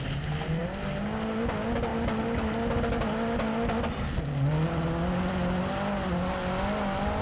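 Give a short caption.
In-car sound of a Saab turbo-engined autocross car racing on a dirt oval. The engine climbs in pitch under acceleration on each straight and falls away when lifting off for the turns, several times over. Tyre and track noise runs underneath.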